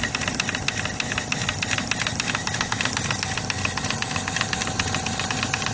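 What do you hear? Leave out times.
Bassett-Lowke model Burrell traction engine running fast, its piston, crosshead and crank making a rapid, even clatter over a steady hiss of exhaust.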